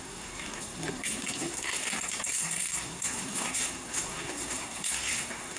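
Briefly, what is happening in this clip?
Light metallic clicks and ticks from a child's bicycle being handled on the handlebars.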